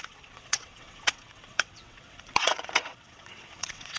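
Cleaver chopping through a whole bantam chicken on a wooden chopping board: four sharp single chops about half a second apart, then a louder cluster of cracking bone about two and a half seconds in, and more chops near the end.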